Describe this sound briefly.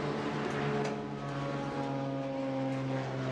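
A steady, droning engine hum.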